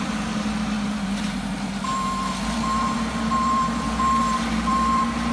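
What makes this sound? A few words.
skid steer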